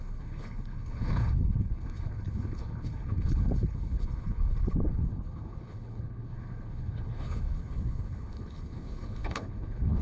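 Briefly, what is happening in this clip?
Wind buffeting the microphone in irregular low gusts, with water lapping at the hull of a small fishing skiff.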